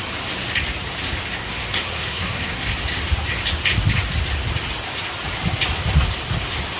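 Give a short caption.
Heavy rain falling in a steady hiss.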